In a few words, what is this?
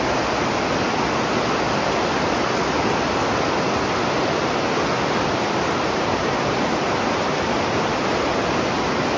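noise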